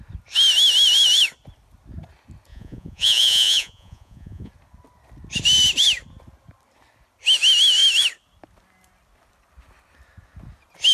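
A person whistling a short warbling call five times, a few seconds apart, each call wavering up and down several times in under a second.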